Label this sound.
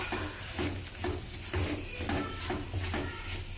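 spatula stirring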